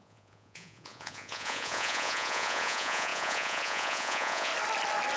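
Audience applause: clapping breaks out about half a second in and quickly swells to full, steady applause.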